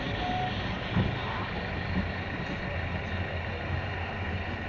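Steady background hum and hiss of a model railway layout hall, with a single short knock about a second in.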